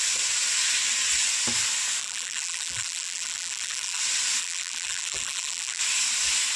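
Lotus root and peppers sizzling as they are stir-fried in a nonstick wok, a steady frying hiss while a spatula stirs and tosses them, with a few knocks of the spatula against the pan.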